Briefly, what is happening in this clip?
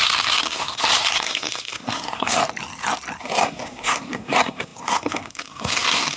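Crispy fried chicken being bitten and chewed close to the microphone, with loud crunching of the coating.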